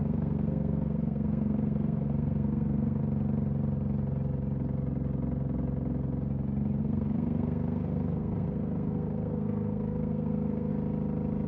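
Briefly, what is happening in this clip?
Heavy truck's diesel engine running under load, heard from inside the cab.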